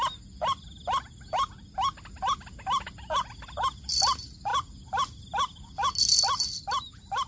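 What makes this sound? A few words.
waterhen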